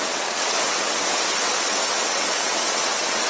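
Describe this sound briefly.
Steady rushing of a small waterfall and the river tumbling over rocks into a pool.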